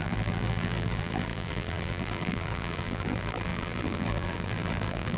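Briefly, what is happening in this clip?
Scattered clicks and knocks of parts being handled as an intake manifold is worked free of a car engine.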